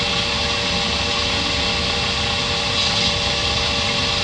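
A steady mechanical hum with several fixed tones over an even hiss, unchanging throughout, like a small motor running.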